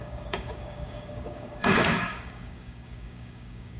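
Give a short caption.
Toggle switches on a converted ATX computer power supply clicking: three sharp clicks.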